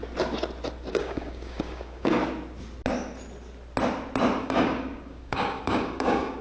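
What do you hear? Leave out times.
Runs of sharp clicks and taps from hand tools picking and cutting old stitches out of a worn cowboy boot's leather sole, with softer scraping between.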